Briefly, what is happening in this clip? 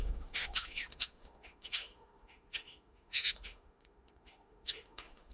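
Flock of songbirds at a seed feeder: fluttering wings, sharp clicks and pecks, and short calls.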